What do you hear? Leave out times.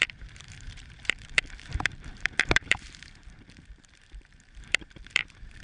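Skis running through deep powder snow on a steep descent, a steady rushing hiss broken by many sharp clicks and knocks.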